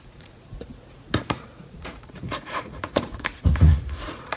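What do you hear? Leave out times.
Plastic action figures being handled and posed on a tabletop: scattered small clicks, taps and rubbing.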